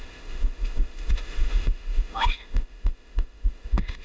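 Irregular low thumps and knocks, a few a second, from a head-mounted GoPro being jostled as its wearer moves. A brief rising vocal cry about two and a half seconds in.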